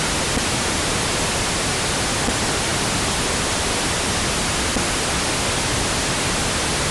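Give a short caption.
Loud, steady static hiss like white noise, even and unchanging, with nothing else in it. It is a glitch in the recording, not a sound from the scene.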